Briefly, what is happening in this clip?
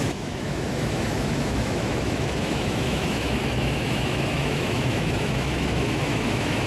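Rushing white water of the Düden stream tumbling over rapids above the waterfall.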